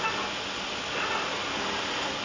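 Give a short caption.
Lectra CNC fabric cutting machine running: a steady rushing hiss with faint whining tones that rise and fade as the cutting head travels across the table.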